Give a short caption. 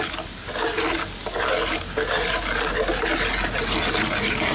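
Metal spatula scraping and stirring chili-garlic satay oil frying in a pan, over a steady sizzle.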